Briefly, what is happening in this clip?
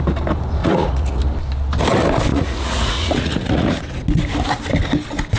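A cardboard shipping box being opened by hand: crackling, tearing and scraping of cardboard and tape, with scattered sharp knocks.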